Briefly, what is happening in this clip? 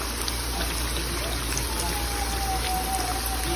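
Oil sizzling and bubbling steadily around dough rounds deep-frying in a pan.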